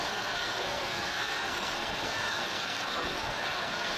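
Steady rushing noise of a train running at speed, heard from on board: wind and the rumble of wheels on the rails.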